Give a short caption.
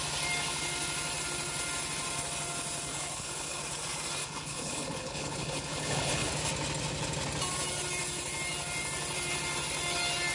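Homemade bandsaw mill ripping dry acacia planks.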